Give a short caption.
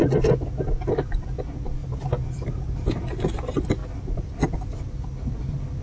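Irregular small metallic clicks and taps as the jaws and screw of a three-jaw gear puller are handled and set over a spindle's fan wheel, over a faint steady low hum.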